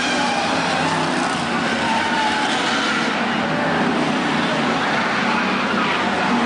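F1 stock cars' V8 engines racing past in a pack, a dense, steady mix of engine notes that shift up and down in pitch as the cars come through the bend.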